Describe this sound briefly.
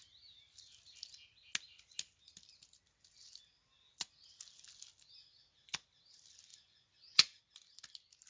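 Wet mud being smoothed and patted by hand on the inner wall of a mud oven: irregular sharp wet clicks and short scratchy squelches.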